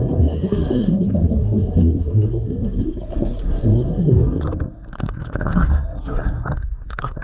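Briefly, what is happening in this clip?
Scuba diver's regulator breathing heard underwater.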